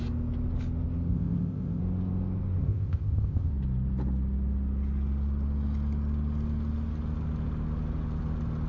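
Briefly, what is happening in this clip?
Inside the cabin of a Honda Civic with a swapped H22 four-cylinder VTEC engine, on the move.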